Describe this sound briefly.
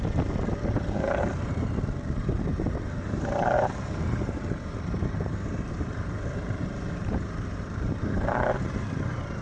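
A small fishing boat's engine running steadily under way, mixed with the wash of waves against the hull and wind.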